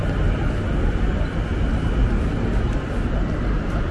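Steady city street background noise: a low rumble of traffic with no single event standing out.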